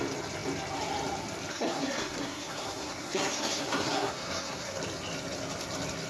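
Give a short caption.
A sour amchur-and-spice mixture boiling in an aluminium pot on a gas stove, a steady bubbling hiss. A few light knocks come through it.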